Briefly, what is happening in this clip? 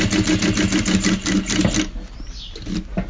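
Sewing machine stitching bias binding onto a fabric edge: a steady motor hum with a fast, even needle clatter.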